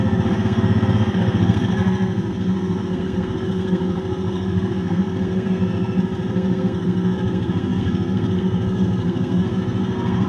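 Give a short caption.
Motorcycle engine running at a steady pitch.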